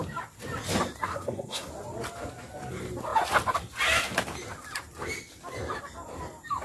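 Native chickens clucking, short scattered calls, with a few light knocks.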